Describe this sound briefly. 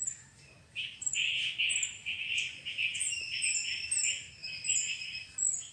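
Small birds chirping.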